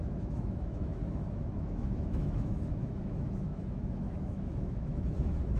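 Scania K230UB Euro V city bus driving along, heard from inside the cabin at the front: its nine-litre five-cylinder diesel engine running steadily under the floor with tyre and road noise, plus a few faint rattles near the end.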